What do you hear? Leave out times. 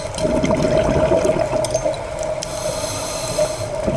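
A scuba diver breathing through a regulator, recorded underwater.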